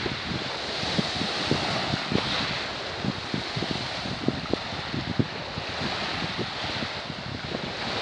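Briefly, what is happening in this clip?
Small sea waves breaking and washing over a pebble beach, a steady rush of surf with many short clicks in it, with wind rumbling on the microphone.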